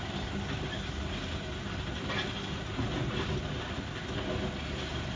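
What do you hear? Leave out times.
Wheel loader's diesel engine running steadily.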